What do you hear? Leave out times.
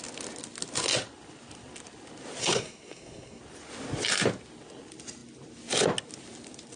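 Glossy slime being squeezed and pressed by hand: wet squelching and crackling.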